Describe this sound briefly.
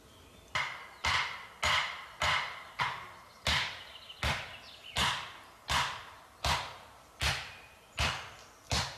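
Steady hammering on wood.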